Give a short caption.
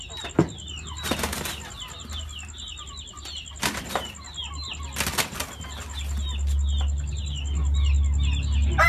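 Two gamecocks fighting: wings flapping and bodies striking, with occasional sharp knocks.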